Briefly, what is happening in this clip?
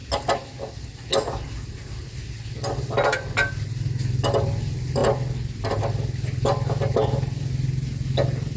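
Irregular metal clicks, taps and a few sharper knocks from hand tools working on a Honda motorbike's rear drum brake and its adjuster.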